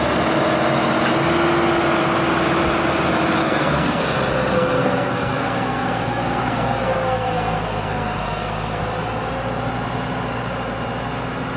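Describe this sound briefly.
Farm tractor's diesel engine running steadily under load while pulling a reversible moldboard plough through the soil, its pitch wavering a little. It fades gradually as the tractor moves away.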